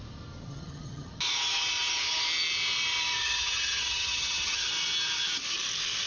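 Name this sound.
power tool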